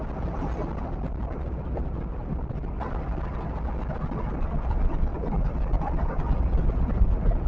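Steady road and engine noise from a vehicle cruising on a highway, heaviest in the low end, growing louder and uneven from about four and a half seconds in.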